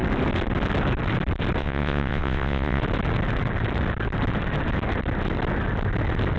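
Loud, steady engine and road noise from riding a motor scooter in traffic, with wind on the microphone.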